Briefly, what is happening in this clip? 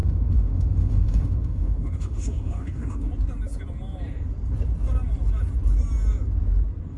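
Steady low rumble inside a car's cabin, with a faint television broadcast, commentary included, playing through the car's audio system.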